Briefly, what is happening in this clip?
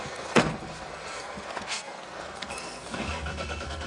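A 1982 Toyota Cressida being started: the starter cranks.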